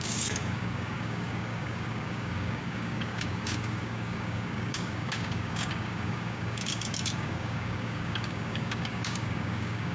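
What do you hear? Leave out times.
Scattered light metal clinks and a few brief rattles of hand tools and bolts, over a steady low hum.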